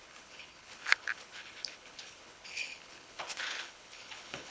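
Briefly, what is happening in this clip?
Bichon Frisé puppies playing on a towel over a wooden floor.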